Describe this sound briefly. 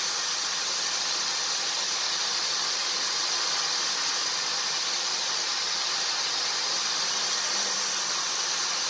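CNC vertical machining center milling a metal block with an end mill: a steady high-pitched spindle whine over a continuous cutting hiss.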